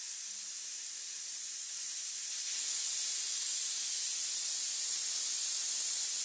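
Aluminium pressure cooker whistling: its weight valve lifts and steam escapes in a loud, steady hiss that grows louder about two and a half seconds in. This is the whistle that signals the cooker has come up to pressure and the rasgulla are done.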